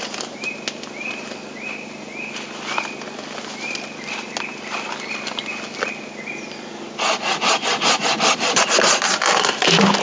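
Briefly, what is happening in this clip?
Dead branches cracking and snapping in a few separate sharp breaks as deadwood is gathered for firewood.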